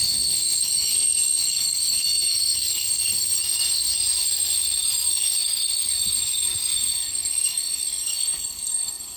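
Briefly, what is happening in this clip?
EP07 electric locomotive and its passenger coaches passing at speed: wheels rumbling over the rails with a steady high-pitched whine.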